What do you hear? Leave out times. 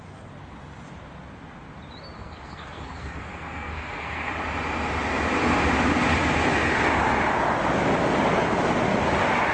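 A train approaching.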